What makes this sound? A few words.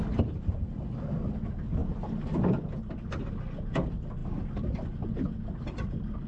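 wind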